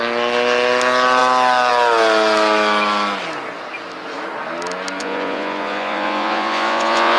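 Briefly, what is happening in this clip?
Radio-controlled aerobatic propeller plane flying overhead, its motor and propeller droning steadily with the pitch rising and falling as it manoeuvres.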